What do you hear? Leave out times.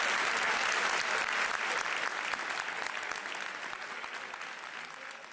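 Audience applauding.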